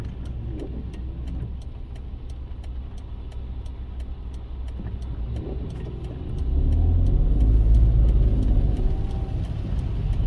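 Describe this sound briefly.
A car driving on a wet road, heard from inside: a steady low road and engine rumble.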